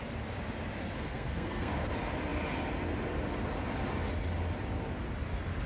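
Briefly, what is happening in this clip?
Enclosed autorack cars of a BNSF freight train rolling past: a steady rumble and rattle of steel wheels on the rails.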